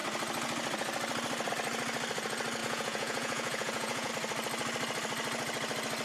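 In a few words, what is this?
diesel engine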